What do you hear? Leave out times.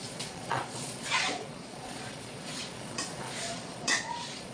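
Light tabletop handling clatter.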